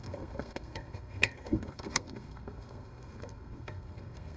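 Plastic wiring-harness connectors clicking as they are plugged into the back of a car radio head unit: several short, sharp clicks, with two close together near the end.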